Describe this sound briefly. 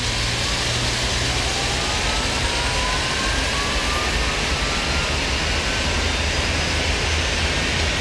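Airbus A320 turbofan engines on the ground.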